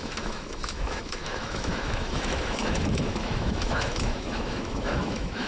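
Mountain bike ridden over rough ground: steady tyre rumble with irregular sharp clicks and rattles from the bike, and wind on the microphone.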